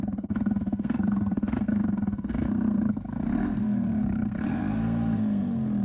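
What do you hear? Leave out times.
Honda Rubicon ATV engine running steadily with repeated throttle blips, its pitch rising and falling several times.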